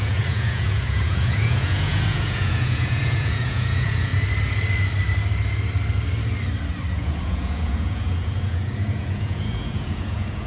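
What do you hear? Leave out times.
A motor vehicle's engine running steadily with a deep rumble.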